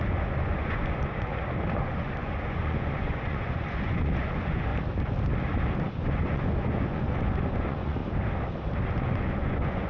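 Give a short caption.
Wind buffeting the microphone of an action camera mounted on the outside of a moving car, over the hiss of tyres on wet pavement.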